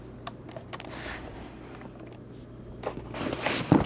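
Handling noise from a handheld camera being moved: soft rustling and a few light clicks, then a louder rustle ending in a low thump near the end, over a low steady hum.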